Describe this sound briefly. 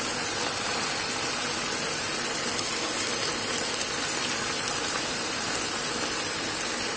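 A wide pan of half-cooked rice sizzling and bubbling steadily in hot liquid on a gas stove.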